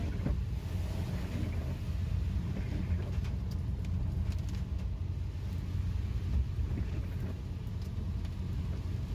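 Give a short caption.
Steady low rumble inside a moving car's cabin, from the engine and the tyres on a wet, flooded road, with heavy rain beating on the car.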